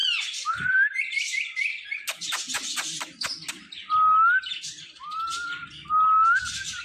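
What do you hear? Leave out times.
Indian ringneck parakeet calling.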